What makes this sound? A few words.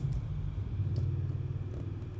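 rumble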